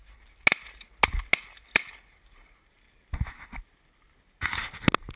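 Shotgun blasts fired at ducks overhead: four sharp shots in quick succession within about a second and a half. Then come two longer bursts of rough noise, the second ending in another sharp crack.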